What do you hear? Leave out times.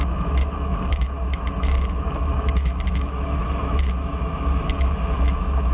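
Wind rushing over the microphone of a camera mounted on a road bike's handlebars while riding, with a steady deep road rumble and scattered light clicks.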